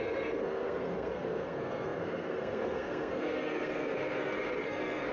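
Model freight train of tank cars and a caboose rolling around a curve on the layout: a steady rumble of metal wheels on the track, with a faint high whine that comes and goes twice.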